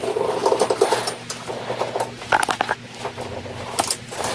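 Light clicks and small metallic rattles of a 10 mm socket on a T-handle being fitted and turned on the steering post bracket bolts of a snowmobile, with a quick cluster of sharp clicks about two and a half seconds in.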